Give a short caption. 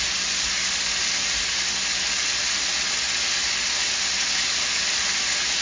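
Chicken pieces frying and browning in a hot pan: a steady sizzle, with a low steady hum underneath.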